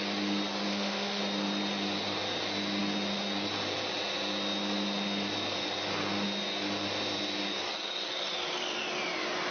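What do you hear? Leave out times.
Festool Rotex RO 125 dual-action sander with a 180-grit disc sanding a hardwood block, its dust extractor running through the hose.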